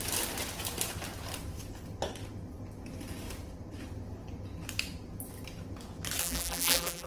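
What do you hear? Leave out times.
Crinkling and crunching of crispy roasted seasoned seaweed sheets and their plastic snack packs as they are handled and eaten.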